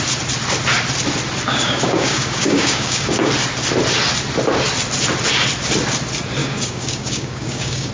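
Seasoning shaker bottle shaken over a skillet of food: faint, irregular rattling taps, a few a second, over a steady low hum.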